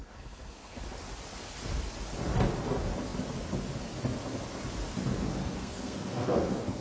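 Steady rain with rumbling thunder, fading in from silence; the thunder swells about two and a half seconds in and again near the end.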